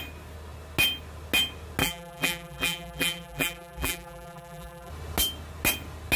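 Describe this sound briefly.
Hand hammer striking hot coil-spring steel on an anvil while forging a knife blade.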